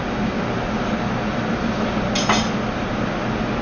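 A knife knocking against a cutting board in one short clatter while portioning a venison fillet, about two and a half seconds in, over the steady hum of kitchen air handling.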